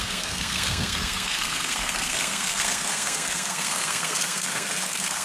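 Tiered fountain splashing steadily, water falling from its upper bowls into the basin.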